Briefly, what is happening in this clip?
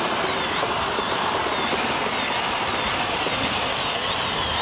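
Handheld electric paddle mixer (a puttu-flour mixing machine with a long steel stirring rod) running in a large aluminium pot, churning milk and chocolate pieces. Its motor whine keeps rising and falling in pitch as the load changes.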